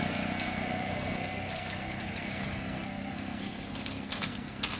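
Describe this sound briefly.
A motor vehicle passing by.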